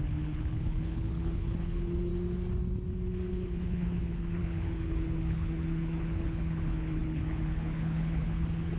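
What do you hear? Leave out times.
Yamaha FZS1000's inline-four engine running under way.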